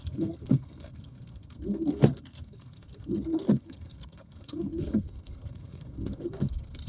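Car windscreen wipers sweeping over rain-wet glass about every one and a half seconds, each pass a short low-pitched squeal that ends in a knock.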